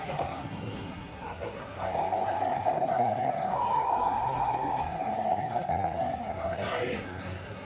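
A siren sounding in the street: one long tone that starts about two seconds in, jumps up in pitch midway, then slides slowly down and fades near the end. Brief voices are heard at the start and near the end.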